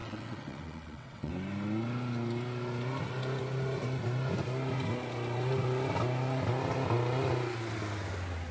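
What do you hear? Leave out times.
Lada Niva 4x4 engine working under load through deep mud.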